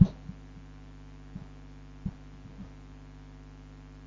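Steady electrical hum from the microphone and sound system, with a few soft, short low thumps from a handheld microphone being handled.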